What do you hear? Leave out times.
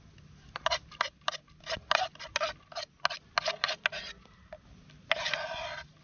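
Chopped vegetables being scraped off a wooden chopping board into a bowl.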